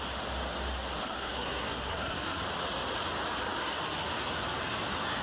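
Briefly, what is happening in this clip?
Steady roar of highway traffic.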